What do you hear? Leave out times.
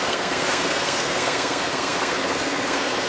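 Steady rush of wind and water on a sailboat under sail, with wind buffeting the microphone and a faint steady hum underneath.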